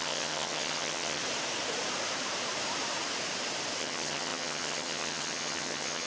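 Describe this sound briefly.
Steady rush of water from a waterfall plunging into its pool and the stream tumbling over boulders below it.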